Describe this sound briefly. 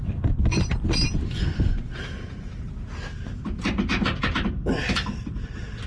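Irregular metal clinks and knocks, in clusters, as the stock track bar and its mounting bolt are worked loose by hand from the frame bracket of a Jeep Gladiator.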